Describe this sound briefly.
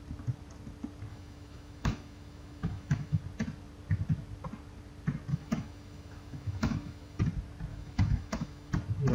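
Typing on a computer keyboard: irregular, faint key clicks in short runs with brief pauses between them.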